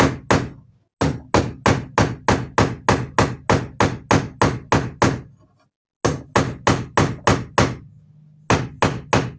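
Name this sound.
hammer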